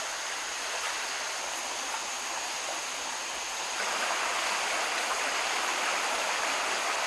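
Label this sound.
leaves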